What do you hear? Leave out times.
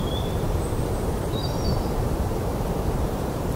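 Steady low rumble of outdoor background noise.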